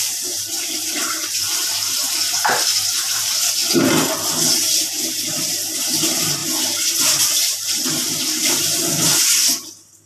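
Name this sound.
running water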